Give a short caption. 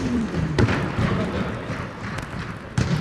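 A few scattered thumps of a futsal ball being kicked and bouncing on a sports-hall floor.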